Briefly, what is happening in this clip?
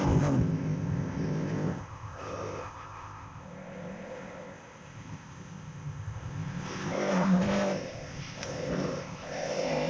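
Tuned Skoda 120L's 1.5-litre Skoda Fabia four-cylinder on individual throttle bodies, revving hard: the engine note climbs and falls again and again as it accelerates and shifts.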